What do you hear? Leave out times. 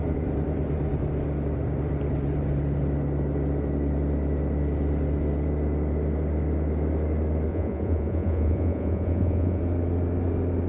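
Kawasaki ZZR 1400's inline-four engine running at a steady, moderate pace, heard from on board over wind and road noise.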